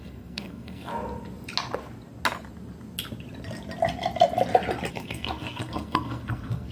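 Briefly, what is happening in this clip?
Juice poured from a plastic bottle into a tall drinking glass, gurgling and rising in pitch as the glass fills. A few sharp clicks come just before the pour.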